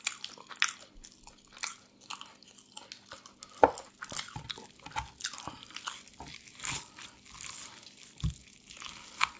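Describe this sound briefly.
Close-miked chewing and crunching of crispy grilled chicken, with many sharp crackles.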